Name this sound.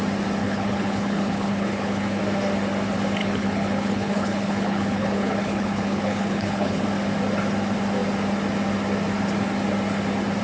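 hum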